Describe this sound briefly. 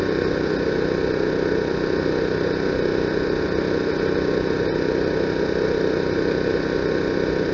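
A steady mechanical drone, like an engine running at idle, that holds level without change.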